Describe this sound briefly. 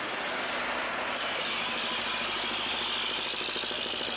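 Highway traffic of heavy diesel trucks and motorcycles passing close by: engines running and tyres on the road, a continuous vehicle noise that swells as each truck goes past.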